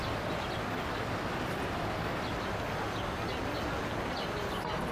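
Steady outdoor noise with small birds chirping faintly and repeatedly, and one sharp knock near the end.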